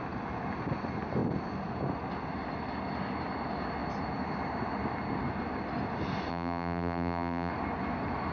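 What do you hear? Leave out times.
A freight train and its Union Pacific diesel locomotives rolling through a rail yard.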